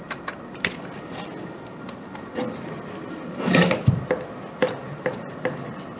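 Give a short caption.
Gloved hands handling a small air compressor unit: scattered clicks, taps and rubbing of its plastic and metal parts against each other and the table.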